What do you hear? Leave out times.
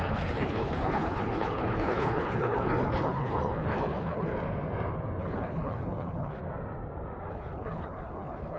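Engine noise of an aircraft passing overhead.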